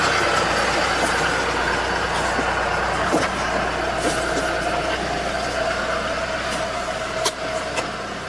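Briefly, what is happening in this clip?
Jeep Wrangler engine running steadily at low revs while crawling over rocks, with a few sharp knocks of tyres and stones against rock.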